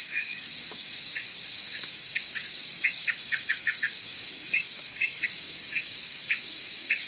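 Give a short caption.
Chorus of insects: a steady high-pitched chirring with repeated trains of rapid chirps over it.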